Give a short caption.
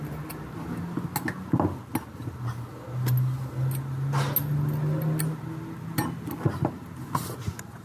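Small metal parts of a brake caliper, the slide pin and bolts, the caliper body and its bracket, clinking and knocking as they are handled and set down on a workbench, in many separate sharp clicks.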